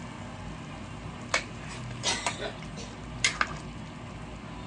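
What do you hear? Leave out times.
Pot of bulalo beef soup boiling steadily while a metal ladle stirs the broth, scraping and clinking against the pot several times.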